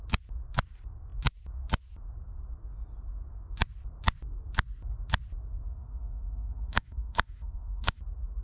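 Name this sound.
pellet impacts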